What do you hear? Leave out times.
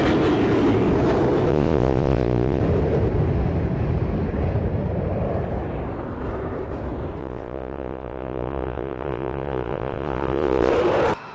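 Roar of an F-22 Raptor's twin F119 turbofans going away, wavering in pitch and fading.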